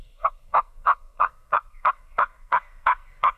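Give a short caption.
Wild turkey calling.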